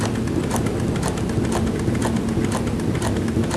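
Pfaff 145 walking foot industrial sewing machine sewing slowly through leather, each stitch a light click, about two a second, over a steady low hum.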